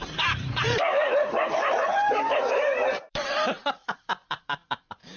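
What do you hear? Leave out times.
A frightened dog yelping and whining with wavering cries.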